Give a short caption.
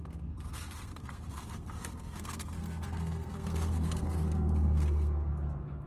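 A steady low engine hum heard from inside a parked car.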